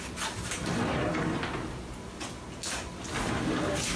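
A kitchen drawer is opened and plastic measuring spoons are taken out, giving a few scattered light clicks and knocks.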